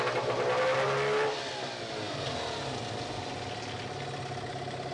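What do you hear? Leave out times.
Two-stroke twin outboard motor (Tadpole, a Yamaha 9.9/15 copy) running with the gearbox shifted into reverse.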